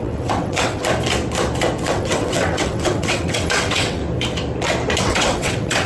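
A tarot deck shuffled by hand: a quick, irregular run of card clicks and snaps, about three or four a second.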